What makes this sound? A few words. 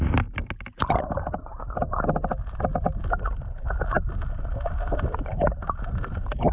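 water splashing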